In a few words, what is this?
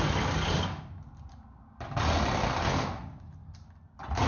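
power driver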